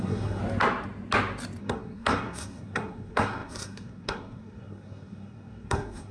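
Chef's knife chopping cobia flesh into cubes, the blade striking the cutting board about ten times at an uneven pace, with a pause of over a second about two-thirds of the way through.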